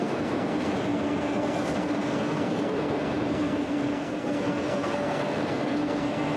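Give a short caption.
Freight train of enclosed auto rack cars rolling past close by: steel wheels running on the rails with a steady, loud rumble and a steady hum through it.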